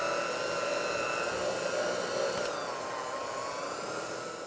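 Electric hand mixer running with its beaters in a thick, sticky dough: a steady motor whine that dips in pitch about three seconds in and recovers. It fades out right at the end.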